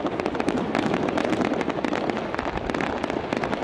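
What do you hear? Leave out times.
Fireworks display in a dense barrage.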